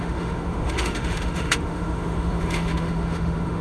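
A few light plastic clicks as a Bluetooth cassette adapter is handled, over a steady low hum.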